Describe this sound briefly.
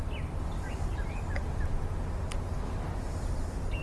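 Birds chirping in scattered short calls over a steady low rumble.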